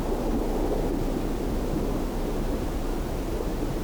path of seasons, late december meadow, piramida - snow, moonlight
31 December, 21:25